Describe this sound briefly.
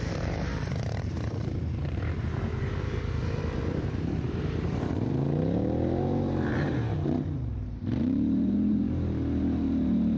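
Sport quad (ATV) engine heard from on board, revving up and down as it is ridden.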